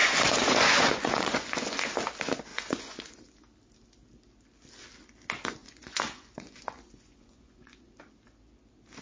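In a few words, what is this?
plastic bag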